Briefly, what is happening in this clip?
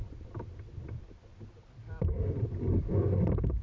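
Knocking and low rumbling on a plastic kayak's hull in three bursts.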